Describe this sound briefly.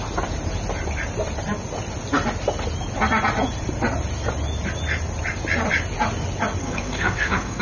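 Farm animals calling on and off.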